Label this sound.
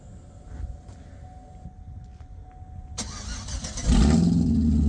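car engine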